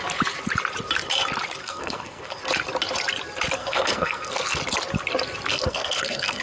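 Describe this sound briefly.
Raw mutton pieces being washed by hand in a steel bowl of water: water sloshing, trickling and dripping as pieces are lifted out and put into a perforated steel colander.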